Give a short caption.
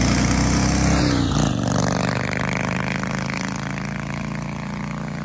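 1979 Harley-Davidson Ironhead XLS 1000cc V-twin running as the chopper rides past, its pitch rising again and again as it accelerates through the gears.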